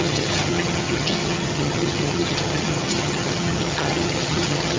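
Breaded chicken bread patties deep-frying in hot oil, a steady sizzle, with a few light clicks of a metal spatula against the wok as they are turned.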